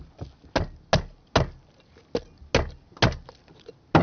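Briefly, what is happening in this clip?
A meat cleaver chopping a raw whole chicken through the bone on a thick round wooden chopping block.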